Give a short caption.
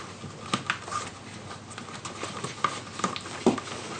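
Clothing rustling and scattered small knocks and clicks of clothes and objects being handled, coming irregularly.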